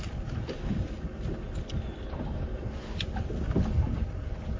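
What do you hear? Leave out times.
Wind buffeting the microphone aboard a bass boat, a fluttering low rumble.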